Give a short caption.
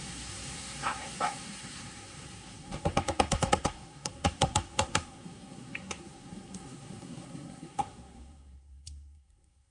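Noodles and vegetables sizzling in a frying pan as they are tossed.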